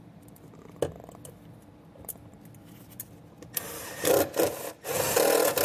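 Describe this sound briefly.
Cordless drill driving a self-tapping screw into the car's sheet-metal body.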